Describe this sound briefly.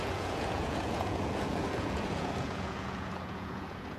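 A car driving past.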